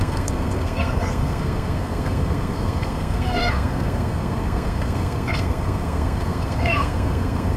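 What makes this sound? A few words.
cat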